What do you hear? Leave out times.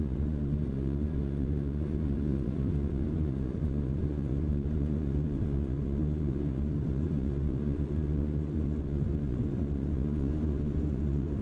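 Boeing 737-800's CFM56-7B jet engines and rushing airflow heard from inside the passenger cabin during the climb after takeoff: a steady, loud, low drone.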